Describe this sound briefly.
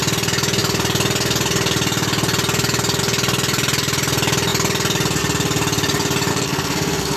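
Small fishing boat's engine running steadily.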